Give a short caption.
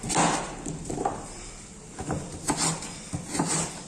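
Kitchen knife cutting chayote on a plastic cutting board: a run of uneven chops, about seven or eight knife strikes.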